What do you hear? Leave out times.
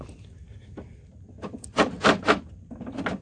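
Discharge chute of a Snapper XD 82-volt battery snowblower being swiveled with its hand crank.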